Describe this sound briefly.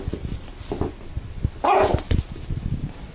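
Long-haired Chihuahua barking at a turtle: a dozen or so short, sharp barks in uneven bursts.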